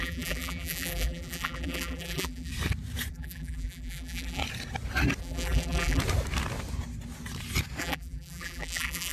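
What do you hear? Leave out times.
3D puzzle pieces being handled, separated and fitted together by hand: an uneven rustling with many scattered sharp clicks and snaps.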